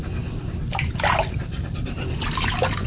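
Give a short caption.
Husky panting steadily, with brief splashes and sloshes of bathwater now and then as a hand scrubs her.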